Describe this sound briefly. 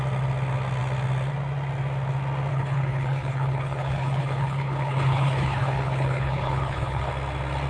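Komatsu excavator's diesel engine running steadily under load as it digs and swings its bucket.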